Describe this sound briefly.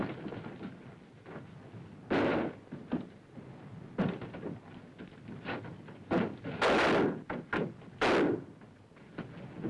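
Combat sounds: scattered sharp gunshots and bangs.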